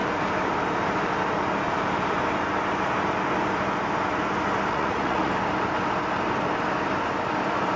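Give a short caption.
A Mack six-cylinder diesel engine in a 1977 Mack RS600L truck, running steadily at an even speed.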